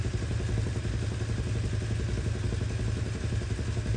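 Kawasaki ZX-10R's inline-four engine idling steadily through its exhaust.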